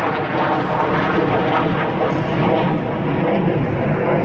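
An airplane passing overhead: a steady, full engine noise with no breaks.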